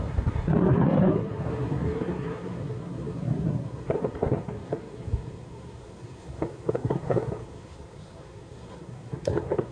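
Distant fireworks booming and echoing: a sharp bang at the very start, a louder rolling boom about half a second in, then quieter rumbling with scattered clusters of sharp pops.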